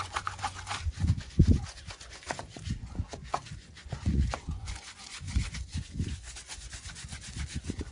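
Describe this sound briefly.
Vikan wheel brush scrubbing the foam-coated face of an alloy wheel, a quick irregular run of bristles rubbing over the spokes and rim.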